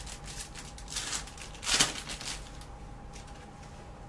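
Trading card pack wrapper crackling as gloved hands tear it open, with one loud rip about two seconds in, then only faint handling.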